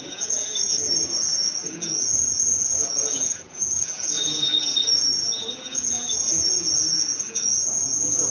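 Insects trilling: a loud, high shrill sound in stretches of one to two seconds with short breaks between them, and a second, lower tone joining in now and then.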